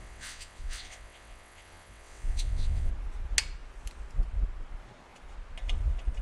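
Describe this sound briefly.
Hand tools working on a small nut and star washer: light, irregular metal clicks and taps.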